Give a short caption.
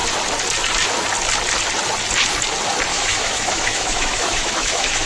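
Steady hiss with a few faint ticks: the background noise of an old film soundtrack, with no speech.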